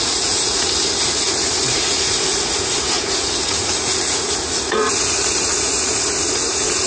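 Chorizo sizzling in a hot cast-iron skillet as a spatula scrapes and breaks it up against the pan, with a short ringing scrape at the start and again about four and a half seconds in.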